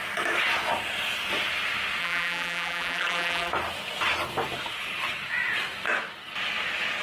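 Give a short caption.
Chicken and potato pieces in a thick spice masala sizzling in a metal pan while being dry-fried down (kosha). A metal spatula stirs them, scraping and knocking against the pan at irregular moments.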